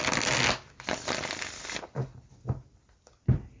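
A deck of oracle cards being riffle-shuffled by hand: two long riffles in the first two seconds, then a few light taps as the deck is squared, with one sharp knock about three and a half seconds in.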